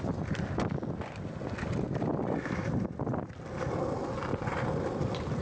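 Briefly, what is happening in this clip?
Skateboard wheels rolling on smooth concrete with a steady hum, broken again and again by sharp clacks of the board hitting the ground.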